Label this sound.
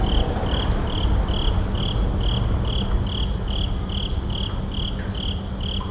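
cricket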